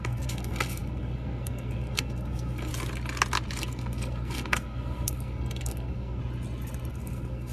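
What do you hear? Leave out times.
Small clicks, taps and rustles of fishing tackle and plastic bags being handled at an open tackle box, scattered irregularly, over a steady low hum.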